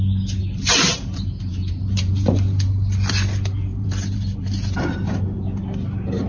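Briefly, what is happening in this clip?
Tape being torn off the roll and laid and pressed onto the inner wheel house sheet metal to make a patch template: scattered light taps and rustles.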